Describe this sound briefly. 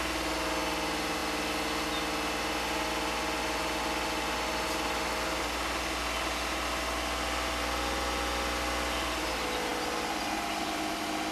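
Ford Taurus engine running at a fast idle of about 2,000 rpm while water is fed into its intake to steam carbon out of the combustion chambers. The exhaust note holds steady.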